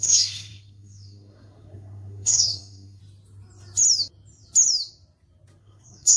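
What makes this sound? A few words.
white-eye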